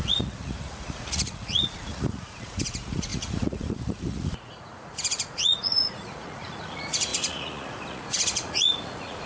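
Small birds chirping in short, high, rising chirps about once a second, over a low noise that cuts off about halfway through.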